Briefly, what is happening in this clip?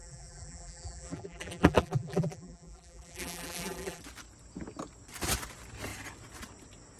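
Insects chirring steadily in a high band, over scattered knocks, clicks and rustles of things being handled.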